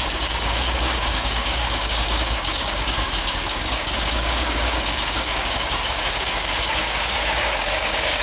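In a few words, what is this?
car engine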